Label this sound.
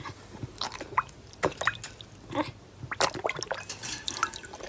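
water splashing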